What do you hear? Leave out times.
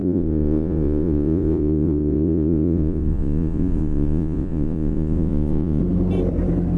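Superbike engine running under way on the road, loud and steady.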